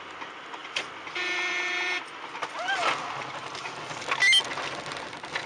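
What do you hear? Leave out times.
Road noise as heard from a car.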